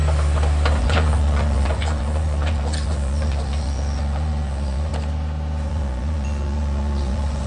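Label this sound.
excavator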